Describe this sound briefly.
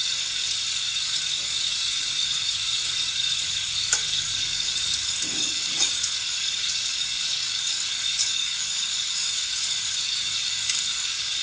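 A pot of rice noodles boiling hard on a portable gas burner, making a steady hiss, as the noodles are stirred with tongs. A handful of sharp clicks come from the tongs knocking against the pot.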